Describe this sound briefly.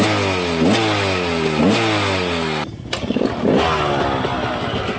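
Enduro motorcycle engine blipped several times, each rev jumping up and falling back. After a cut the engine runs on under way, its revs rising and falling, with some clatter.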